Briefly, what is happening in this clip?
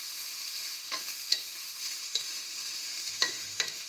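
Shrimp sizzling in hot oil in a pan, with a steady hiss.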